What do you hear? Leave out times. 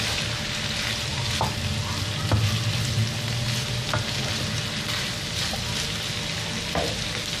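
Julienned beef, onions and peppers sizzling steadily in a nonstick frying pan as they are stirred with a wooden spatula.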